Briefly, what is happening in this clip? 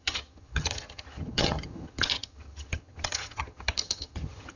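Gloved hands handling and taking apart a diecast model car: a long run of small clicks, knocks and scrapes of its metal body and plastic interior parts.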